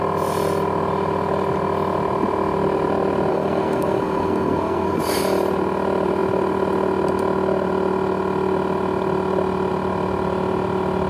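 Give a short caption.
ASUS X543UA laptop's cooling fan running loud with a steady whine of several held tones.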